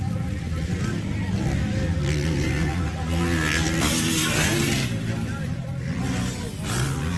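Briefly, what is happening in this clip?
Motocross bike engines revving and rising and falling in pitch as riders race round a dirt track.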